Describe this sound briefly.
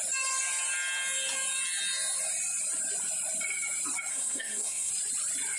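Two-head CNC tenoning machine running, its motors and spinning cutter heads machining tenons on the ends of a wooden blank. It makes a steady high hiss over a low hum, with small mechanical ticks.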